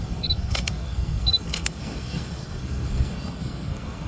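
Canon EOS M50 taking two photos about a second apart. Each is a short high focus-confirmation beep followed by the shutter's quick double click. A steady low rumble runs underneath.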